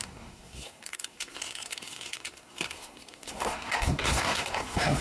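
Small plastic clicks and rattles as the model engine's plastic base and battery cover are handled, with a couple of duller knocks near the end as the model is shifted on the mat.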